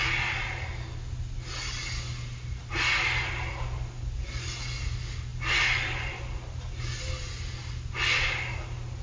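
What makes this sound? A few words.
breathing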